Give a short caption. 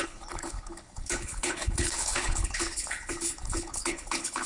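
Rapid, irregular metallic clattering and clinking, typical of loose steel parts such as a tiller's chain drive and blades rattling against its frame.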